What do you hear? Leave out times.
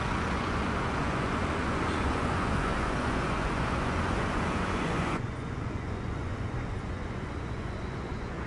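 Steady, loud rush of airliner engines on a runway, a Turkish Airlines Airbus A330 rolling out with twin turboprops taxiing nearby.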